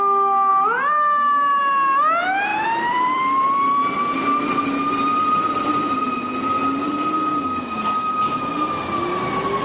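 FDNY fire engine's siren starting up suddenly with a few short rising sweeps. It then glides up into a long wail that holds steady and slowly falls near the end, with a lower wavering tone underneath.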